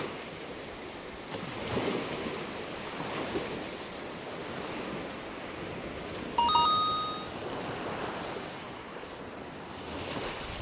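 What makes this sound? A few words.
ocean waves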